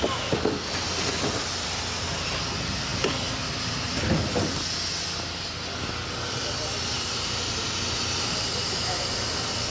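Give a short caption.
Packaging line of a cartoner and a case erector and sealer running steadily, with a constant hum and hiss.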